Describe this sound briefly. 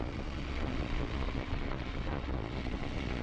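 KTM 890 Adventure's parallel-twin engine running steadily under way, a constant drone mixed with wind rush.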